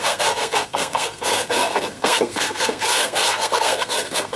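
Paintbrush strokes on canvas: a faint, irregular run of short scratchy rubs as paint is brushed and blended across the surface.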